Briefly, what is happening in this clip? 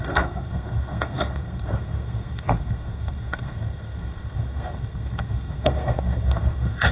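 Wood fire crackling inside a homemade propane-tank wood stove: irregular sharp snaps and ticks, a few louder pops, over a low steady rumble. The fire is drawing hard.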